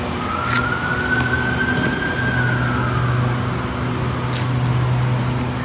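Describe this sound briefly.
Emergency vehicle siren in a slow wail.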